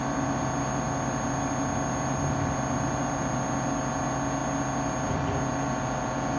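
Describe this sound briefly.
Spindle of a 2007 Haas OM-2A CNC vertical mill running at about 8,000 rpm: a steady high-pitched whine over a steady low hum.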